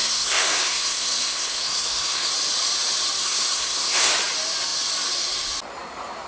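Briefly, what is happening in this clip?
Steam locomotive hissing steam loudly and steadily, with three stronger bursts along the way.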